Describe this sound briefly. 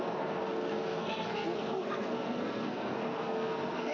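Electric air blower running with a loud, steady rush and a constant hum.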